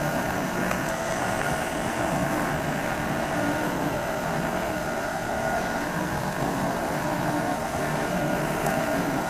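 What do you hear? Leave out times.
Electric heat gun running steadily, its fan and heater whirring, with occasional crinkles and clicks of vinyl wrap film being handled.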